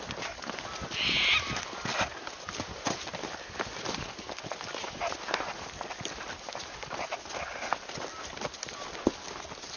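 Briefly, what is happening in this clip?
A horse walking over grass and dirt, its hooves falling in soft, uneven steps.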